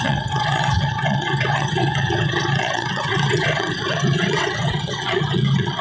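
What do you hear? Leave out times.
Small motorcycle engine running steadily while the bike is ridden, heard from the rider's seat.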